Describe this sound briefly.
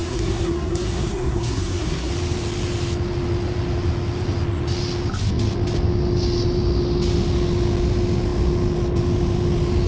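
Compressed-air gravity-feed paint spray gun hissing in bursts as the trigger is pulled and released, over a steady drone with a constant pitched tone.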